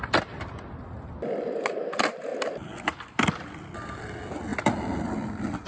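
Skateboard wheels rolling on concrete and asphalt, broken by several sharp clacks of tails popping and boards landing during kickflip attempts. The rolling sound changes abruptly a few times as one short clip cuts to the next.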